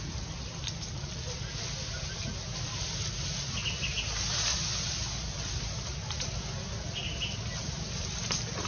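Outdoor forest ambience with a steady hiss and low rumble. Short, faint chirps come about three and a half and seven seconds in, and a single sharp click comes near the end.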